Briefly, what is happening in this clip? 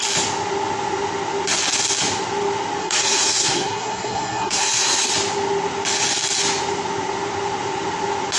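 Electric arc welding on a steel wire grill grate.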